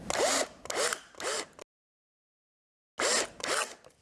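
Drill driver driving screws into wood in five short trigger pulls, three close together and then two more after a pause of about a second and a half. The motor's pitch rises and falls with each pull.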